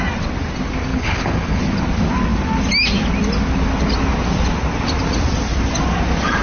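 A bird gives one short, sharp, high call about three seconds in, with a few fainter chirps near the end, over a faint steady low background noise.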